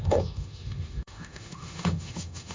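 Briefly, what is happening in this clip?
Screwdriver and fingers working on a flat-screen TV's metal frame as screws are undone: a run of irregular small clicks, taps and scraping rubs.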